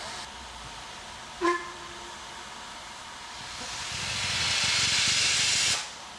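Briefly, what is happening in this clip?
Steam locomotive (LMS Black Five 5305) hissing steam.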